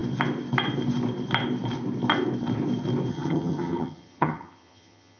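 Stone pestle grinding cinnamon stick, cloves and black pepper to a powder in a granite molcajete: a steady scraping with irregular clicks of stone on stone. The grinding stops about four seconds in, followed by a single knock.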